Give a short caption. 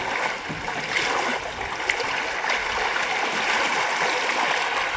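Water sloshing and splashing around an African bush elephant wading chest-deep close by: a steady rushing hiss of stirred water.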